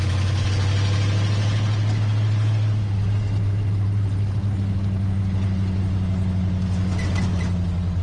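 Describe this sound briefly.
Ford flathead V8 of a 1929 Ford roadster pickup under way.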